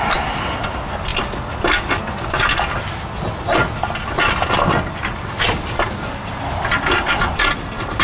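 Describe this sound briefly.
Irregular metallic clinks and knocks of a new wheel hub assembly being worked by hand onto the front axle shaft and into the steering knuckle.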